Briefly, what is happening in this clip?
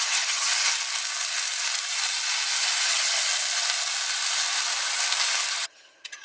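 Blue-dyed beaten egg sizzling and bubbling loudly in a hot oiled frying pan.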